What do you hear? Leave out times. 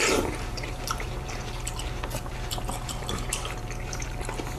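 Seedless watermelon being bitten and chewed: soft wet juicy crunching and small clicks.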